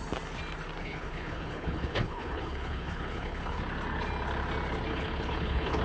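Toyota Land Cruiser VX Turbo's 4.2-litre straight-six turbo-diesel idling steadily and smoothly, getting a little louder near the end. Two sharp clicks cut in, about half a second and two seconds in.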